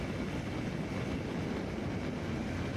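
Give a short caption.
Motorcycle under way at a steady pace: engine drone mixed with a constant rush of wind and road noise.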